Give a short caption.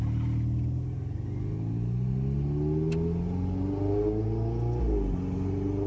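Ferrari 488 GTB's twin-turbo V8 with an Akrapovic exhaust, heard from inside the cabin while accelerating away.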